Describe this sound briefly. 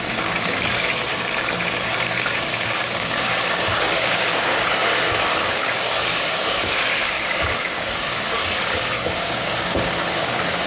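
Sliced bell peppers sizzling in hot oil with fried onions in an aluminium pot, stirred with a wooden spoon: a steady frying hiss with fine crackling.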